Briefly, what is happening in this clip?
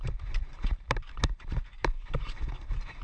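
Footsteps and stick clatter of a player running on plastic dek hockey tiles: a dense, uneven run of sharp clicks and knocks.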